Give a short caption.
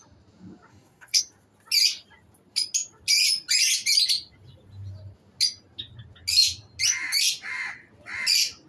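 A flock of Fischer's lovebirds chattering.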